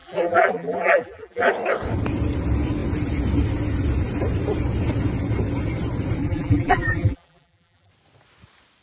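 A dog barking and yipping in short bursts while it tugs on a stick. Then, about one and a half seconds in, a steady low rumble of road noise inside a moving car's cabin takes over and cuts off suddenly near the end.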